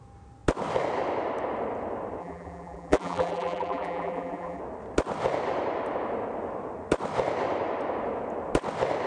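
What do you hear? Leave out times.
Springfield Armory Hellcat 9mm micro-compact pistol firing a long series of shots, each with a long echoing tail.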